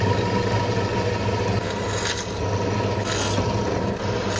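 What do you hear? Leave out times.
Benchtop drill press running with its twist bit cutting through hardened saw-blade steel, a steady motor hum under a grinding scrape with sharper bursts as the bit bites.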